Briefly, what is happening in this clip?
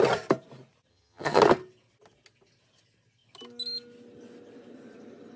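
Two loud, brief handling noises.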